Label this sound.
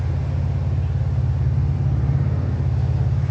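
surf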